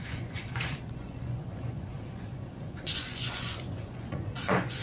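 Marker pen drawing on paper: a few short, faint scratchy strokes, a longer stroke about three seconds in, and one sharp tap a little before the end.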